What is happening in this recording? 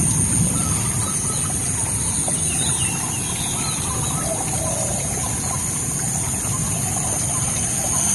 Soundscapes > Nature
Flowing water, chirping insect and/or frog sounds as well as some bird calls audible at a small rice field on Bali. Recorded Jan 11, 2025 in Ubud, Bali, Indonesia using a Moto G34, no editing.
animals, bali, bird, birds, chirp, chirping, flow, frogs, insects, nature, soundscape, ubud